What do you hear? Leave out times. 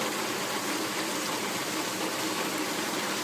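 Rainwater running steadily from a leaking downpipe joint, where the square downpipe has slipped out of the round pipe below it, so the water spills outside the pipe.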